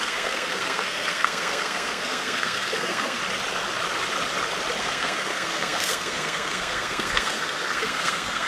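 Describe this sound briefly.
Shallow stream running steadily over a gravel riffle.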